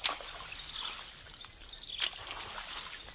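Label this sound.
machete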